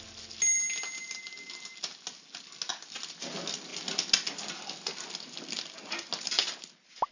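Meat sizzling and crackling steadily on a hot flat-top griddle. The sizzling stops shortly before the end, and a short bright ding follows.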